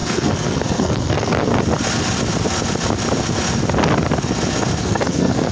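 Wind buffeting the microphone of a moving vehicle: a dense, steady rumble with the vehicle's running underneath, and a few faint light clicks.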